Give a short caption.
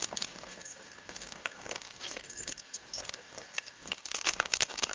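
Sped-up sound of an IKEA Hemnes daybed being assembled: a fast, dense clatter of small clicks and knocks from boards, metal rails and hardware being handled.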